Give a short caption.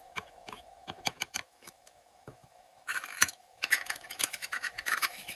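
Hard plastic toy kitchen pieces being handled over a faint steady hum. A few light clicks come first.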